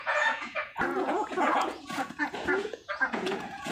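Domestic chickens clucking: a series of short calls from a small flock as they feed.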